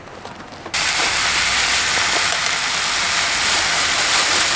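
Marinated spicy pork frying on a hot griddle pan, a loud steady sizzle that starts abruptly about a second in, with a few small crackles.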